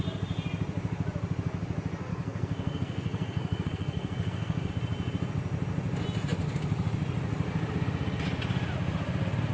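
Small motorbike engine running steadily at low speed in slow street traffic, a fast low pulsing. It cuts off abruptly near the end.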